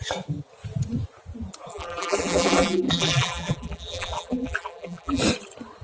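Metal spoon clinking against a dish, sharpest right at the start and again about five seconds in, with quieter chewing and mouth noises between the clinks.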